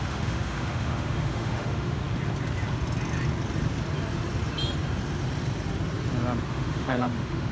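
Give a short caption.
Street traffic keeps up a steady low rumble of engines.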